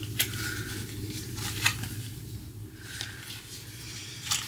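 Handling sounds of a leather-covered journal being unwrapped and opened: a few light clicks and rustles, the sharpest about half a second in, just before two seconds and near the end.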